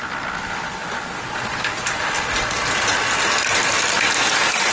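HO-scale Bachmann Southern Pacific GS-4 model steam locomotive and its train running along the track, a rolling rumble that grows steadily louder as it nears and passes, with occasional clicks.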